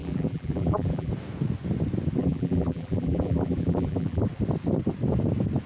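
Electric fan running close to a video-call microphone: an uneven, low rumbling noise picked up as background noise on the call.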